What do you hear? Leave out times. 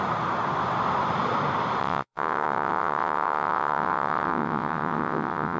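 Jet airliner engines running as narrow-body jets pass, a steady loud rushing noise.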